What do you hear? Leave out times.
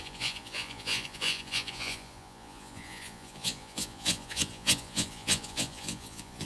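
Small knife whittling shavings off a thin wooden stick for kindling.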